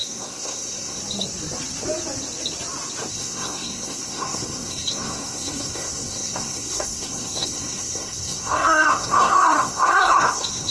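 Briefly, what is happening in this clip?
Steady high-pitched drone of a cicada chorus.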